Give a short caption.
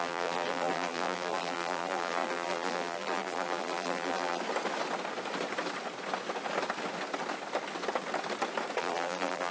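Heavy rain falling on a corrugated tin roof: a dense, steady patter of countless small drop hits that holds even throughout.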